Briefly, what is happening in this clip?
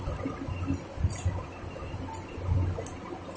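A person eating rice and chicken curry by hand: faint chewing with many small, scattered mouth clicks and smacks.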